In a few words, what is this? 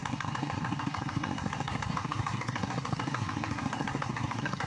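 tractor engine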